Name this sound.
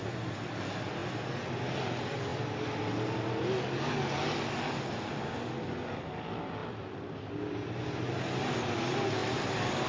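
race car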